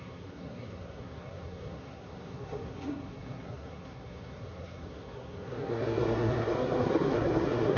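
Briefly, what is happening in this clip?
A steady machine hum with a few scattered clicks and knocks.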